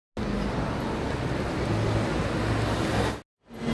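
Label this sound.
street ambience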